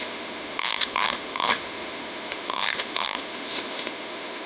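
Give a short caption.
An animal making short, breathy sounds in groups of two or three, with pauses between.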